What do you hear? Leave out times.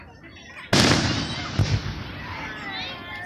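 Aerial firework shells bursting overhead.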